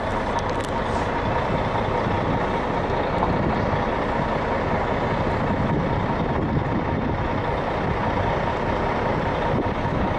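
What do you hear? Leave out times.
Heavy vehicle engine idling with a steady rumble and drone.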